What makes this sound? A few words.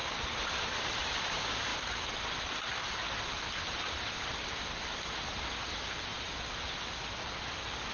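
cat scratching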